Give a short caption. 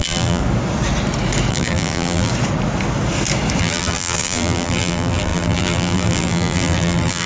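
Plastic model kit parts being handled: a scattering of light clicks and brief rubbing and scraping as parts and sprues are picked up, turned over and set down on a cutting mat, over a steady low hum.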